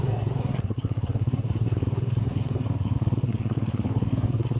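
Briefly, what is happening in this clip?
The 440cc engine of a home-built side-by-side buggy running steadily under load while driving along a dirt track, heard from the driver's seat.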